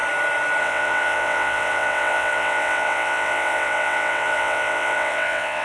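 Handheld embossing heat gun running steadily: a constant rush of blown air with a thin, steady high whine that drops out near the end.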